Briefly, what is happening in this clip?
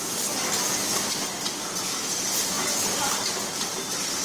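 Automatic rigid box making machine running in production: a steady dense mechanical clatter of many small clicks with a constant hiss.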